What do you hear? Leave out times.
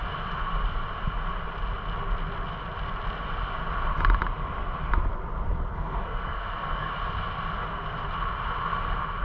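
Bicycle rolling along an asphalt path: steady tyre rumble and wind on the microphone, with a steady whine underneath and a few brief knocks from bumps in the path.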